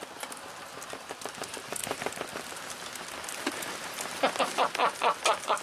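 Light rain pattering, then, from about three-quarters of the way through, a man laughing close by in a quick, even run of 'ha' bursts, about five a second.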